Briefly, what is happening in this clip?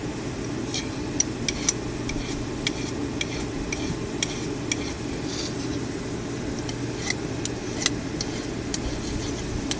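Many light, irregular metallic clicks and scrapes of a hand file being worked over the hot tip of an old cold chisel that is being made into a center punch, over a steady low hum.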